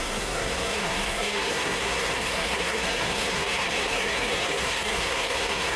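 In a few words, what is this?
steam locomotive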